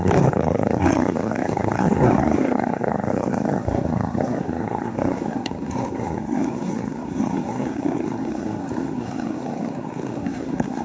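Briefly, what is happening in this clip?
Kittens purring close to the microphone.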